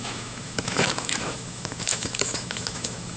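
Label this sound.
plastic sleeve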